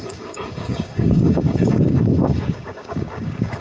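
A Kangal dog nosing the phone: a knock right at the start, then about a second and a half of rough, low breathing and fur rubbing close against the microphone, fading near the end.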